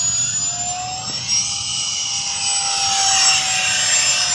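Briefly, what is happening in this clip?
E-flite Habu SS 70 mm electric ducted-fan jet, running on a 6S battery, whining steadily as it flies overhead, its pitch rising slightly and easing back as it passes.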